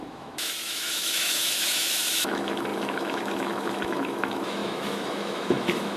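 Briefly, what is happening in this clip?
Two sharp knocks of a kitchen knife cutting through potato onto a cutting board.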